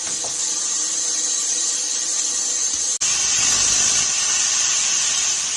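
Steady hiss of escaping steam, with faint whistling tones under it. It breaks off for an instant about halfway and cuts off suddenly near the end.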